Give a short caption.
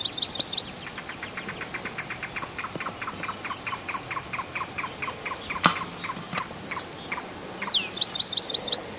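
A songbird singing outdoors.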